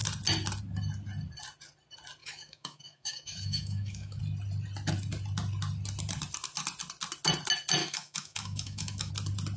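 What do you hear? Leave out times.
A whisk beating a thick egg and gram-flour batter in a glass bowl, clinking and ticking against the glass.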